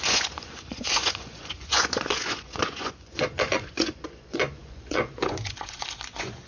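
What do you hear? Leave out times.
Teal slime being stretched, kneaded and pressed by hand, making repeated wet crackling and squelching sounds.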